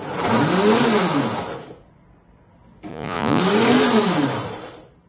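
Optimum G2.6 high-speed blender running its smoothie program on a thick shake: the motor speeds up and winds back down twice, with a pause of about a second between.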